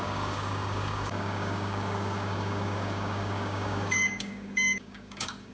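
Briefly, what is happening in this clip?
Microwave oven being used: the door clacks shut and a keypad beep sounds.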